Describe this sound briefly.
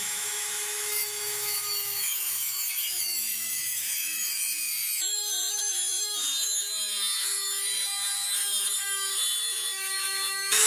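Corded Dremel rotary tool running on high speed with a steady high whine, grinding at the metal of the transmitter housing, its pitch sagging a little under load.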